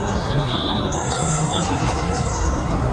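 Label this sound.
bird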